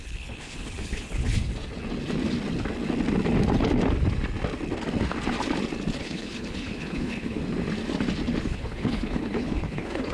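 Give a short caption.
Irregular thumps and rustling with wind noise on the microphone, as from a camera carried by someone walking on a muddy trail.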